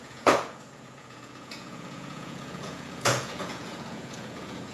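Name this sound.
mixing bowl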